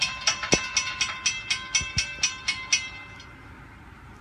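Railroad grade-crossing warning bell ringing rapidly, about four strikes a second, while the crossing gates lower to warn of an approaching train. It stops about two and a half seconds in, once the gates are down.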